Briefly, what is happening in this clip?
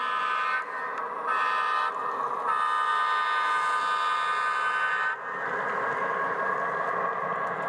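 O-gauge model diesel locomotive's sound-system horn blowing for a grade crossing: a long blast, a short one.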